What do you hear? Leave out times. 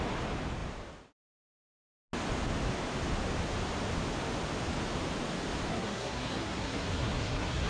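Baker's Falls waterfall, a loud, steady rush of falling water.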